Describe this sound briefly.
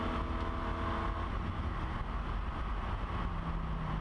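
Race car engine heard from inside the cockpit under hard acceleration, its revs climbing through each gear and dropping back at the upshifts a few times, over constant road and wind noise.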